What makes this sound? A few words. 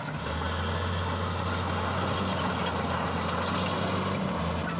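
diesel engine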